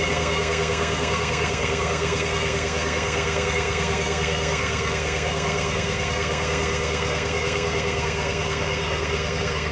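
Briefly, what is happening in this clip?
Mercedes-Benz S550's twin-turbo V8 cold-starting through catless downpipes and a resonator-deleted exhaust.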